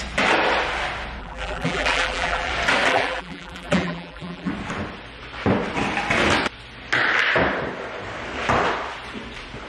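Plastic packaging crinkling and cardboard rustling and knocking as a full-length mirror is unpacked from its shipping box, with a run of sharp knocks and scrapes about once a second.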